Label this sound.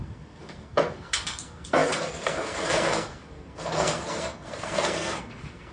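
air conditioner unit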